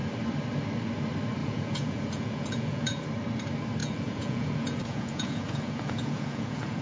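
A steady low mechanical hum, like a kitchen fan, with a few light clicks and clinks as glass noodles are pressed into a clay pot and a glass lid is handled.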